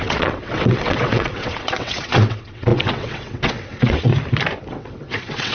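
A glossy plastic carrier bag and paper being handled: irregular crinkling and rustling with scattered sharp clicks and light knocks.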